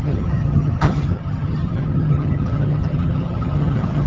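Steady low rumble of a shuttle tram running, heard from aboard, with one sharp click about a second in.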